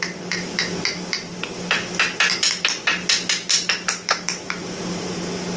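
A quick, uneven run of about twenty sharp clicks, three to five a second, which then stop.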